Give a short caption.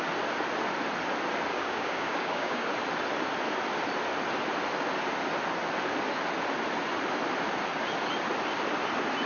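Steady rush of running water, an even hiss with no change, broken by a few brief high chirps.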